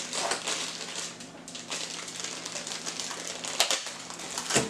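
Black foil blind-box bag being crinkled and torn open by hand, with a small cardboard box being handled: irregular crackling and rustling, with two sharp snaps near the end.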